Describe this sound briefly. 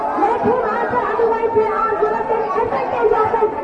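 A large crowd of many people talking and calling out all at once, a dense, continuous chatter of overlapping voices with no single speaker standing out.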